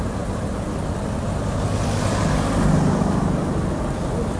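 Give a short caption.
City street traffic: a steady rumble of road noise.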